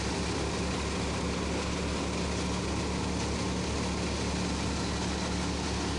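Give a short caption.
A Farmtrac tractor's engine powering a stationary grain thresher, both running steadily while straw is fed in. It is a loud, unchanging low drone under a constant rushing noise from the threshing drum and the flow of straw and grain.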